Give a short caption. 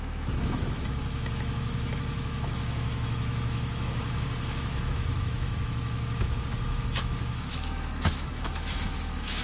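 Cat 303 CR mini excavator's diesel engine running steadily, with scattered clanks.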